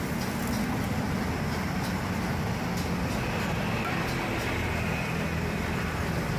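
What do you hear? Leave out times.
Steady roar of gas burners under metal saucepans, with street traffic noise behind, and a few short metal clinks of a ladle against a saucepan.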